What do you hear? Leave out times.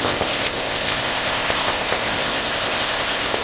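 Hot oil sizzling steadily around boiled chickpeas and spices frying in a pan.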